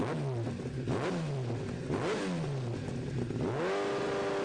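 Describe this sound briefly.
2013 Kawasaki ZX1000's inline-four engine revved through a Lextek GP1 silencer. There are about five quick throttle blips, each falling back toward idle.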